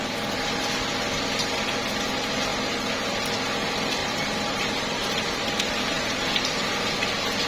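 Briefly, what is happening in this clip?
Slow, light rain falling on tree leaves: a steady patter with scattered separate drop ticks.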